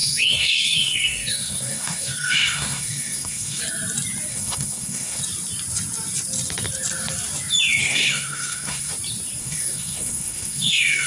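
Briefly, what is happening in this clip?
Birds chirping in short bursts, in a few clusters, over a steady high-pitched background hiss.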